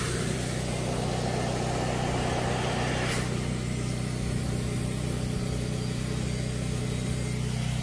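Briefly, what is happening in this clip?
A carpet-cleaning extractor's vacuum runs with a steady drone while a water claw tool is pulled across a soaked area rug, sucking out rinse water.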